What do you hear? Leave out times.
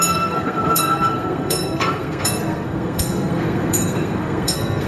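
Park railway train running, heard from on board.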